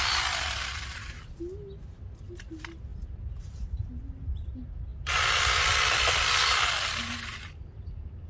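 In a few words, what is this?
chainsaw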